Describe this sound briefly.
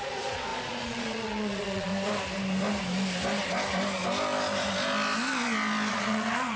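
Hatchback race car's engine running hard at high revs.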